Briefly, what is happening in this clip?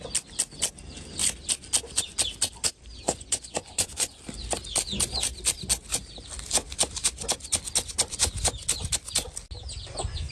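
Cleaver chopping spring onions on a wooden cutting board.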